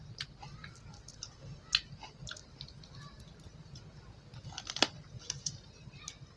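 Close-up eating sounds: a cooked chicken leg torn apart by hand, then bitten and chewed. Faint sharp clicks and crackles, scattered, with a cluster about four and a half seconds in.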